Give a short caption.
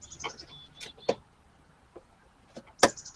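Scattered sharp clicks and knocks of plastic door-panel parts and wiring being handled inside a pickup's door.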